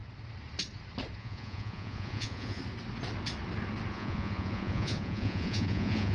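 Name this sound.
vehicle engine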